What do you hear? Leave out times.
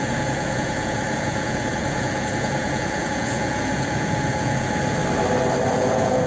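Motor vehicle engine idling steadily.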